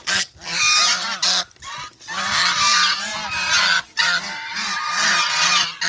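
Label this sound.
goose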